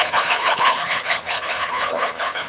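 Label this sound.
goose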